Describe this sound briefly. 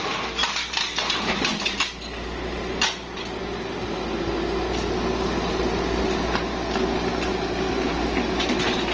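Yanmar mini excavator's diesel engine running steadily.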